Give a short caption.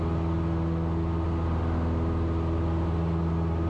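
Single-engine light aircraft's piston engine and propeller at takeoff power, a loud, steady drone heard from inside the cockpit through the takeoff roll and initial climb.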